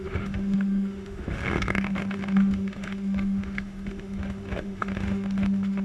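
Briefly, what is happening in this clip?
A large wood fire crackling, with a steady low hum underneath.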